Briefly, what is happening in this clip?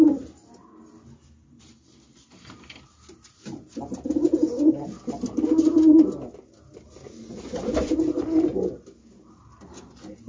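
Domestic pigeons cooing in a small brick loft: repeated low cooing phrases in several bouts with short pauses between.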